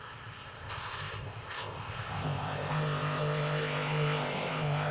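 Lada Niva's engine running under load as it drives out of a muddy rut, getting louder from about two seconds in and then holding steady.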